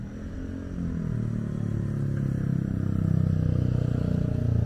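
A motor vehicle's engine running close by, growing louder from about a second in.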